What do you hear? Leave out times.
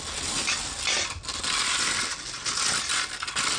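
Rake dragged through rounded landscape stones, the stones rattling and clinking against each other in repeated scraping strokes.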